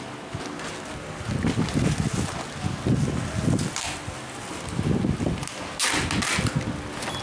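Newspaper and a plastic bag rustling and crinkling as a small figurine is wrapped by hand, with a couple of sharper crackles about three and a half and five and a half seconds in.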